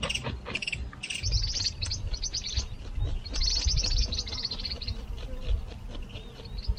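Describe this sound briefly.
A peacock bass being cleaned by hand in shallow water: irregular scraping clicks and small splashes. Birds chirp through it.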